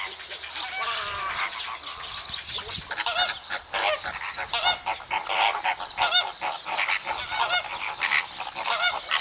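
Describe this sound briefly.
A flock of greater flamingos calling.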